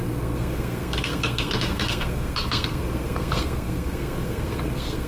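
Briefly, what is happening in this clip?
Computer keyboard keys tapped in faint, short bursts of typing.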